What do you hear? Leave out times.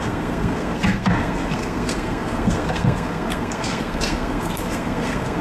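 Fork and spoon clinking and scraping against a plate now and then while a person eats fried fish and rice with mouth sounds of chewing, over a steady background hiss.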